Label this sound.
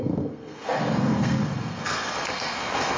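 microphone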